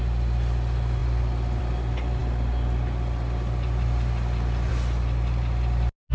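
Sailboat's engine running steadily while motoring under way, a constant low drone. The sound drops out for a moment near the end.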